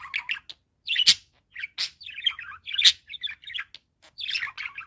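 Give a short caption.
Budgerigar warbling and chattering: a fast, continuous run of short chirps, clicks and whistles, broken now and then by brief pauses.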